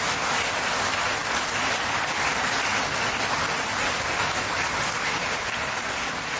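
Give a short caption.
Audience applause: many people clapping steadily.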